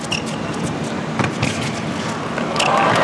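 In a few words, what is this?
tennis rally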